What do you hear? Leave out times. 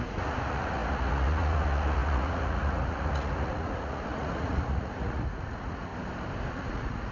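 Street traffic: road vehicles running and passing.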